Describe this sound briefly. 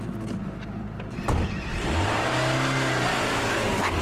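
Car driving along the road.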